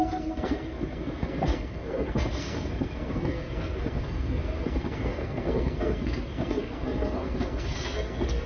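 EMU local train heard aboard, its wheels rumbling and clacking irregularly over points as it crosses from one track to another.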